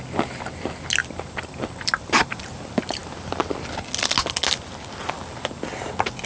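A person chewing a Salted Nut Roll, its salted-peanut coating giving soft, scattered crunches. About four seconds in come two sharper crunches close together as he bites into the bar again.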